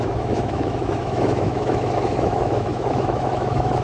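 Small two-wheeler engine running steadily while riding slowly over a paved lane, with a steady higher hum over the low engine note.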